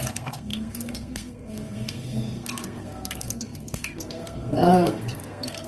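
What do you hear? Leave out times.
Scattered light clinks and knocks of small metal cooking vessels and utensils being handled.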